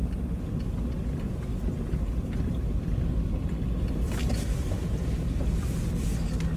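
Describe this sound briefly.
A vehicle driving slowly along a dirt road, its engine and tyres making a steady low rumble.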